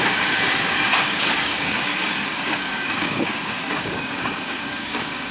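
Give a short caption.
John Deere 6250R tractor's six-cylinder diesel running under load as it pulls a Case IH LB436 HD large square baler picking up and baling straw, the baler's mechanism clattering along with the engine.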